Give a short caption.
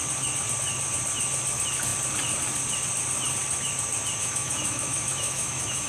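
Night insect chorus.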